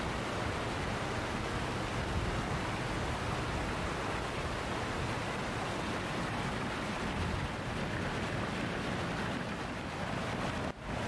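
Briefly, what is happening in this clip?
Heavy thunderstorm rain pouring down, a steady dense hiss.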